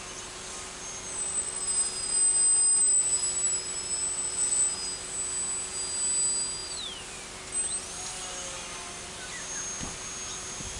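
RC delta-wing plane's motor and propeller heard from far off: a thin, high whine that holds steady, drops sharply in pitch about seven seconds in and climbs back up a second later.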